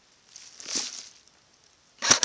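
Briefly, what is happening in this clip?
Dry grass and dead stems rustling and crackling against a camera mounted on an airsoft rifle as it is moved through the vegetation.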